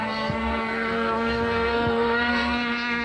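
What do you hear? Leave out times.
Rossi .60 two-stroke glow engine of a radio-controlled F-18 pusher-prop model running at full throttle in flight, a steady high-pitched buzz.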